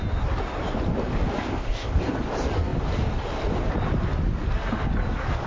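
Wind buffeting the microphone on a boat at sea: a steady, loud, deep rush of noise.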